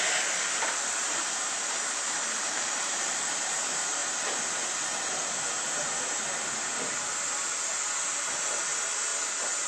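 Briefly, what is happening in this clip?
Steam hissing steadily from LMS Princess Royal class Pacific No. 6201 Princess Elizabeth.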